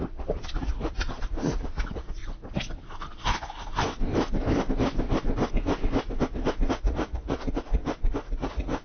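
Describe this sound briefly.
Close-up crunching and chewing of potato chips: a fast, dense run of crisp crackles as the chips are bitten and chewed.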